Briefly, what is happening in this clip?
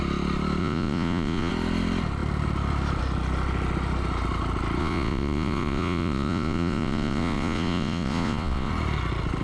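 A 2017 Honda CRF250R's single-cylinder four-stroke engine running under way on a dirt trail, its pitch dropping and climbing again several times as the throttle is rolled off and back on.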